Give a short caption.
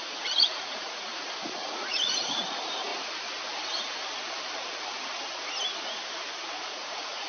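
Steady rushing outdoor background noise.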